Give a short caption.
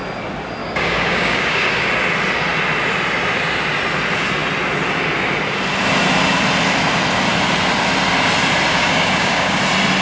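Business jet turbofan engines, including a Cessna Citation XLS+, running at taxi and runway power in a series of spliced clips. A steady engine hum and hiss carries a whine, and the loudness jumps at each cut.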